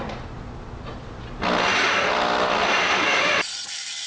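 Electric drill driving a hole saw through steel plate. A loud grinding whir starts about one and a half seconds in. About two seconds later the low part of the sound drops away, leaving a thinner, higher-pitched cutting sound.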